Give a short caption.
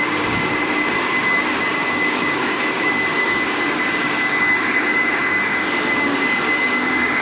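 Thermoforming machine running: a steady mechanical noise with a high steady whine that settles just as it begins, and a higher hiss that comes and goes several times.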